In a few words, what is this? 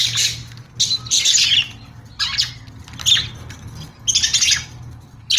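budgerigar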